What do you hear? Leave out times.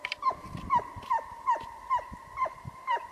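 A pack of scent hounds baying in full cry on the chase.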